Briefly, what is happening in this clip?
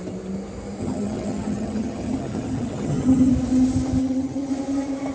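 London Underground 1972 Stock train accelerating away from the platform: its motor whine climbs steadily in pitch.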